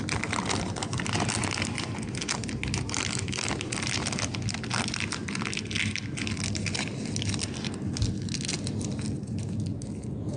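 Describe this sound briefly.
Butter paper crinkling and rustling in irregular crackles as it is folded by hand around small suppositories.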